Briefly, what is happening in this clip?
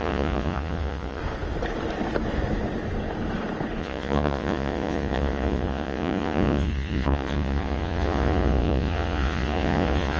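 YT Decoy mountain bike descending a rocky dirt trail at speed: tyres rumbling and the bike rattling over rocks and roots, with wind on the microphone.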